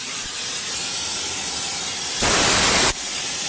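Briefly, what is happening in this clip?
Gas torch flame hissing steadily as it heats a crumpled steel frame rail under the car, softening the metal for pulling it straight with a chain.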